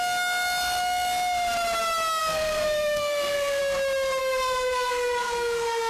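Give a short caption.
Pole-mounted outdoor warning siren (civil defense siren) sounding a very loud test signal, its head rotating.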